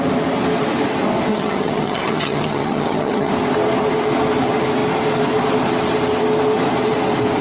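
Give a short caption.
Hot oil sizzling in a deep-fry pan, a steady hiss over a low kitchen hum.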